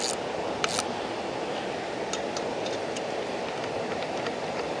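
Steady low rushing machine noise, with a few faint, sharp clicks as hand tools work the bolts of a combine clutch pressure plate.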